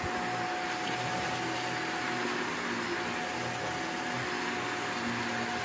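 Shark upright vacuum cleaner running steadily, its motor giving a constant whine over the rush of air as the floor head sucks up loose pet bedding from a rug.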